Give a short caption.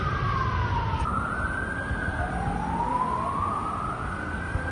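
Emergency vehicle siren wailing, its pitch slowly rising and falling over a low rumble.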